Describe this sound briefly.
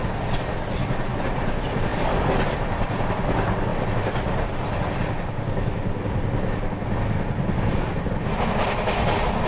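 Express train running at speed, heard from an open coach doorway: a steady rumble of wheels on the rails with clickety-clack from the rail joints.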